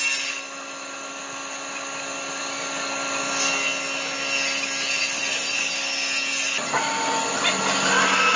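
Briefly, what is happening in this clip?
Band saw running and cutting through wooden boards, its blade whining steadily while in the wood.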